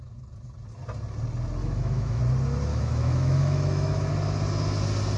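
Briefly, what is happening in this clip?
Diesel dump truck engine running loudly while tipping its load.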